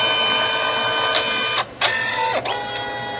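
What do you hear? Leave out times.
Canon Selphy CP1200 dye-sublimation photo printer running mid-print, its feed motor whining with several steady tones as it moves the paper between colour passes.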